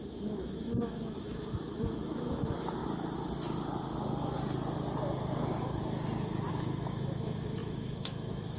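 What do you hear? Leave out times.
Dwarf honey bees buzzing around their open comb as it is being cut.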